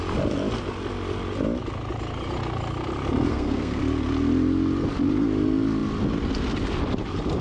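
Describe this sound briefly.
Beta XTrainer 300's two-stroke single-cylinder engine being ridden on a trail, its pitch rising and falling as the throttle is worked on and off.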